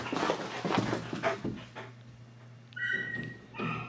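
A dog scrambling and scuffling on carpet close to the microphone, then a short high-pitched squeak about three seconds in.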